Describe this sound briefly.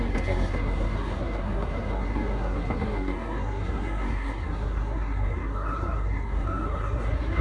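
Heavy construction machinery running steadily with a deep engine drone, while a reversing alarm beeps in regular pulses through much of it.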